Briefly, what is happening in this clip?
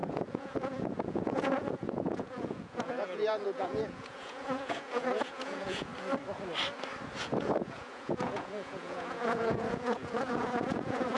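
A mass of honeybees buzzing loudly and continuously around an opened hive, many wingbeat tones wavering together, with a few sharp knocks.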